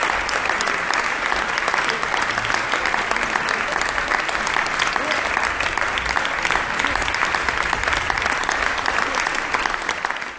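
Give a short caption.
Audience applauding, a dense patter of many hands clapping, with a few sharper individual claps standing out.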